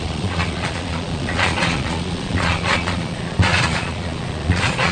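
A person bouncing on an old round trampoline: the springs and mat give a short noisy sound with each landing, about once a second.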